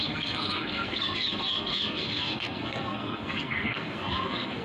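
Birds chirping: a quick run of high, downward-sliding calls through the first two seconds, with a few more later, and a single sharp click about two and a half seconds in.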